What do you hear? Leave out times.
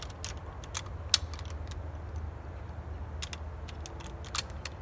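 Scattered metallic clicks and clacks of a 1938 Mosin-Nagant M91/30 bolt-action rifle being loaded by hand, cartridges pushed into its magazine.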